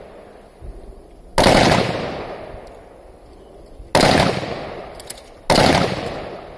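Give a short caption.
Beryl 5.56 mm assault rifle fired in single shots.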